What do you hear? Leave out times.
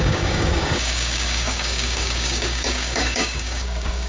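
Food sizzling and crackling in a frying pan on a two-burner camp stove.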